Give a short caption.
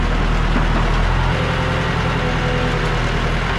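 Diesel engine of a Massey Ferguson 50B backhoe loader running steadily, its note changing a few times.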